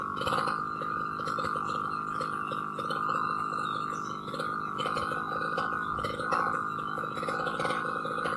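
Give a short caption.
UMA UM328 brush cutter's two-stroke engine running steadily, heard faintly: a low hum with a steady higher tone above it.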